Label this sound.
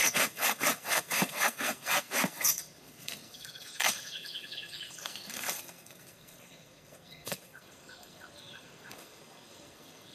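hand saw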